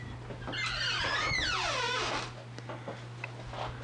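A drawn-out squeak, rising and then falling in pitch for about a second and a half, over a steady low hum.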